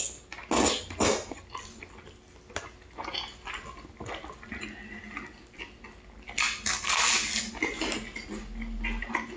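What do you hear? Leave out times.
Close-up eating sounds: chewing and biting.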